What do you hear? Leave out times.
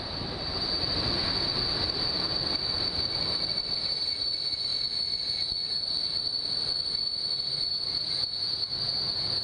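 EP07 electric locomotive and its passenger coaches rolling past, wheels running on the rails with a steady high-pitched wheel squeal.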